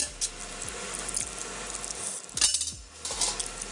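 Cutlery clinking and scraping against plates while people eat, scattered small clicks with one louder clatter a little past halfway.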